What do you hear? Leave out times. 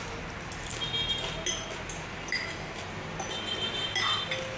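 A metal spoon and fork clinking and scraping against a ceramic plate during a meal, in a series of irregular sharp clinks, over a low steady background hum.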